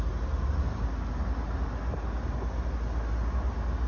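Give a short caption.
Steady rumble of road, engine and wind noise heard from the open rear bench of a moving pickup-truck taxi (songthaew), with a heavy low rumble.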